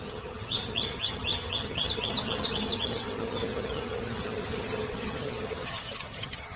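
Honeybees buzzing steadily around an opened hive. From about half a second in, a bird calls over them for about two seconds: a quick run of about ten short falling notes.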